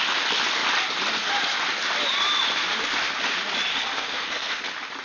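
Audience applauding, loudest at first and dying away near the end.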